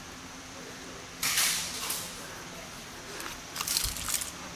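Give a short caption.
Scattered light clicks and rattles of gear and an airsoft rifle carried by a moving player.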